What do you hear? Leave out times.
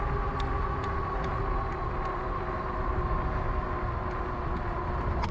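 Bicycle ridden along a street.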